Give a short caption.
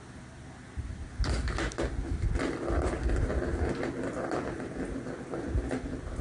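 Cat batting at a plastic circular ball-track toy with a cardboard scratch pad: scattered clicks, knocks and scrapes.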